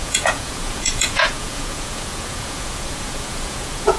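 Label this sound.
computer mouse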